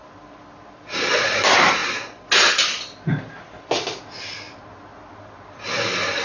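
Rubber-band-powered 3D-printed plastic helicopter flying: about half a second in, a second of whirring from the spinning rotor with a sharp knock inside it, then another sharp knock and a softer thud as it strikes and drops. Near the end comes another short whirr that ends in a knock.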